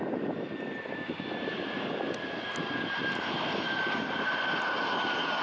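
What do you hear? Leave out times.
Bombardier CRJ-200's two rear-mounted General Electric CF34 turbofans during the landing rollout: a steady jet rush with a whine that slides slowly down in pitch.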